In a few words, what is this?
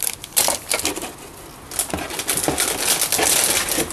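plastic bag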